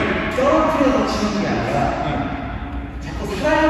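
Speech: a voice talking in a large, echoing indoor tennis hall.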